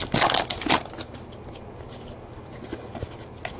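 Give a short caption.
A foil trading-card pack wrapper, a 2017 Donruss baseball pack, being torn open and crinkled.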